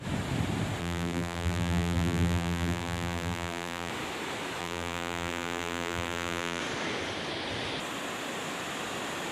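A fast, shallow mountain river rushing over a stony bed in a steady hiss of white water. Wind buffets the microphone with a low rumble in the first few seconds.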